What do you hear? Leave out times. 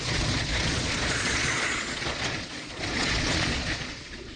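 Pine branches and needles brushing and rustling against the microphone.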